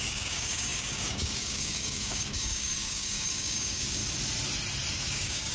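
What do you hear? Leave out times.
Steady hiss over a low rumble.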